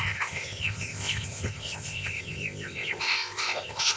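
A flock of Rhode Island chickens calling: a rapid stream of short, falling peeps and clucks, with a few louder calls near the end.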